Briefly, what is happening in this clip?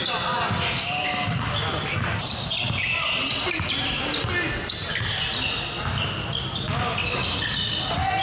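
Live game sound in a gym: a basketball dribbled on a hardwood court with repeated bounces, sneakers squeaking, and indistinct voices echoing in a large hall.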